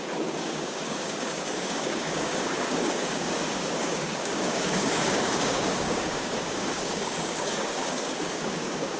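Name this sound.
ocean waves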